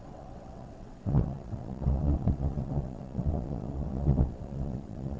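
Thunder: a sudden crack a little over a second in, then a low rumble that rolls on with several louder swells.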